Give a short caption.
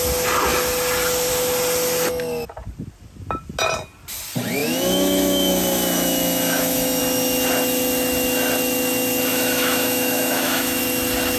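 Pressure washer running, its jet of water spraying and spattering on cast iron and steel pans, blasting off rust and old seasoning loosened by a vinegar soak.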